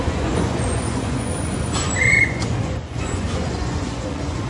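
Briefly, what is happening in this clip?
Street traffic: vehicle engines running in a slow-moving line.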